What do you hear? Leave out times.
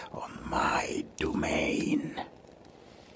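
A man whispering close to the microphone.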